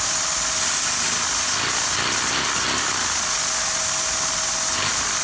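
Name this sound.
vacuum cleaner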